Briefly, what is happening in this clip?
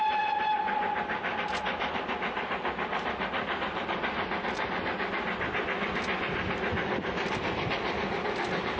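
Steam locomotive No. 2999 'Lady of Legend', a two-cylinder GWR Saint-class 4-6-0, working a train under power.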